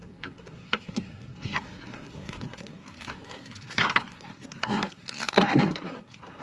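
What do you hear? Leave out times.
Blue crabs being shaken out of a wire mesh crab trap into a plastic bucket.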